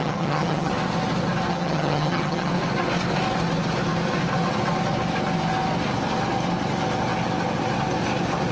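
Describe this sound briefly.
Small petrol engine driving a coconut-husk shredder, running steadily while the machine grinds husk into coir fiber.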